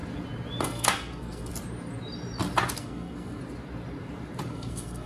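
Scattered light taps and clicks of thin raw potato slices being set down on a parchment-lined baking tray, about half a dozen in all, over a faint steady hum.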